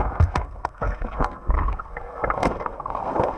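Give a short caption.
Water rushing and gurgling against a camera held in or just under the sea surface, muffled, with many sharp knocks and clicks scattered throughout.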